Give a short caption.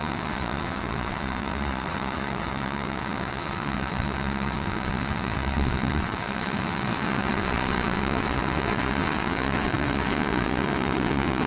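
A fire engine's diesel engine runs and grows louder as the truck pulls out.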